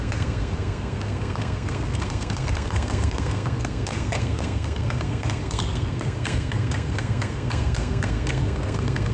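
Metal wire whisk clicking and scraping against a plastic tub as it mashes ripe avocado into a smooth paste: quick, irregular taps.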